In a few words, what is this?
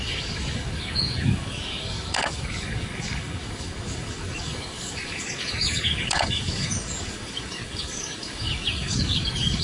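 bird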